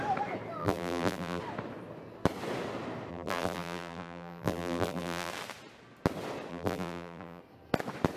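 Aerial fireworks bursting: about a dozen sharp bangs at uneven intervals, each trailed by a fading crackle, stopping shortly before the end.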